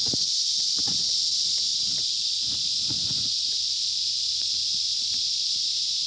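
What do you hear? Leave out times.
Steady, high-pitched insect chorus droning continuously.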